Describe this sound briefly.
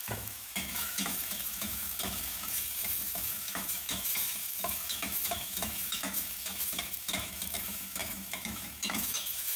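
Chicken pieces sizzling and frying in a stainless steel pot, stirred with a metal utensil that clicks and scrapes against the pot. A steadier loud hiss follows.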